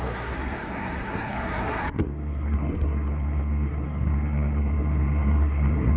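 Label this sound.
vehicle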